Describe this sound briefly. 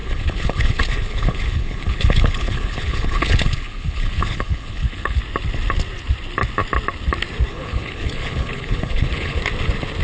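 Mountain bike riding fast down a dirt trail: steady noise of tyres and wind on the handlebar-mounted camera, broken by frequent rattles and knocks from the bike over bumps.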